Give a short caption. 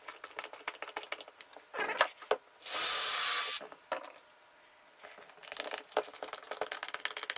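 Ratcheting hand screwdriver clicking quickly as screws are driven into MDF, in two runs with a pause between them.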